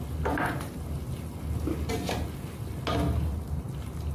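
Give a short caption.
Oyster sauce and water poured into a stainless steel pot of chicken and peppers, which is stirred with a wooden spatula: scattered sharp knocks and clatters against the pot.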